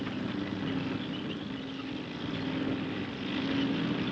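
The Universal Engineer Tractor's 250-horsepower V8 diesel engine running under load as the tracked earthmover pushes dirt and drives, a steady rough drone that grows louder toward the end.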